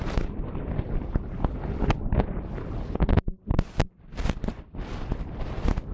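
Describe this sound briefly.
A man speaking loudly through a handheld microphone and loudspeaker, his words coming with harsh pops.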